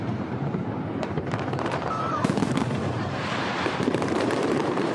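Fireworks display going off in quick succession: a dense, continuous run of bangs and crackles. There is a short whistle about two seconds in.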